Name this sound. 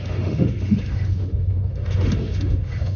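outboard engine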